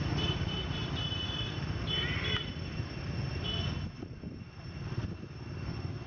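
Low rumble of road traffic and engines, which drops away a little over halfway through. Several short high squeaks or chirps sound over it in the first half.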